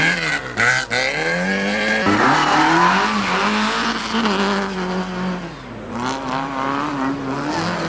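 A small hatchback rally car's engine revving hard on a dirt course, its pitch repeatedly climbing and falling as the driver accelerates, shifts and lifts through the corners. The revs break off sharply about two seconds in, and dip again about five and a half seconds in.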